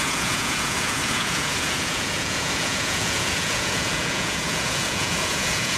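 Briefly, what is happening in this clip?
Claas Lexion 8700 combine harvesting corn alongside a grain-cart tractor.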